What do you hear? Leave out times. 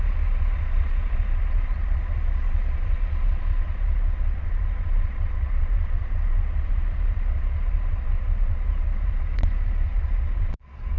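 Taiwan Railway R100-class diesel-electric locomotives running, a steady low rumble with a fine regular throb.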